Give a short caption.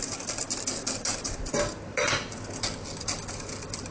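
Wire whisk beating a thickening carbonara sauce in a glass bowl, rapid even strokes of the wires scraping against the glass.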